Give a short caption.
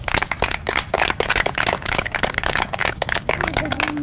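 A group of children clapping.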